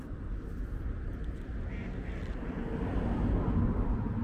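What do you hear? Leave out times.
Ducks quacking over a steady low outdoor rumble.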